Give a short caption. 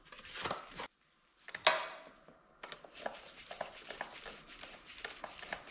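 Clicks and small knocks from fitting a battery into a Honda Rancher ATV.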